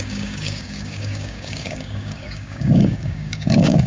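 Water being poured into a pot of thick wheat porridge to loosen it. From about three seconds in, a few louder, rough, low-pitched strokes.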